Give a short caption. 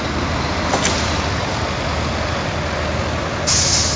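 Volvo FH articulated lorry's diesel engine running as it creeps past towing a fairground ride.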